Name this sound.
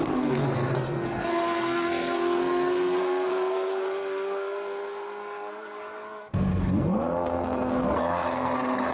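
car engine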